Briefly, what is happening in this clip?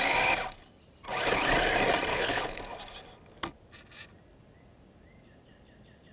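On-board sound of an RC truck's motor and drivetrain whining as it drives fast over grass and dirt.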